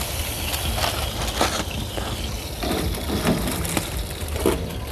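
Handling noises, scattered clicks and knocks with some rustling, as foil-wrapped ribs are lifted out of a smoker, over a steady high hiss.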